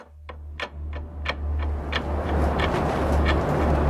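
Steady ticking, about three ticks a second, over a low drone, with a hiss that swells and grows louder as it goes on.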